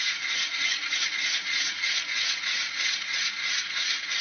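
Hand-cranked ice shaver shaving a block of ice: the blade scraping the ice in a loud, rapid, pulsing rasp as the wheel is turned.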